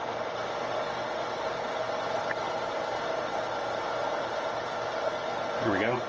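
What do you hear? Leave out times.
Vertical milling machine running a steady straight cut.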